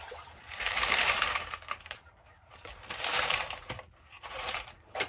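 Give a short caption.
Leca clay pebbles rattling and clattering as they are poured by the scoopful into a pot.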